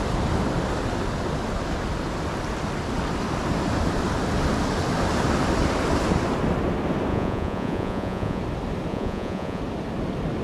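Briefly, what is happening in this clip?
Ocean surf breaking and washing on a beach, a steady rush of noise with wind buffeting the microphone.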